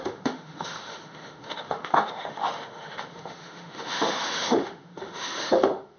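A product box being opened and its packaging handled: irregular rustling, scraping and small knocks, with a longer sliding scrape about four seconds in.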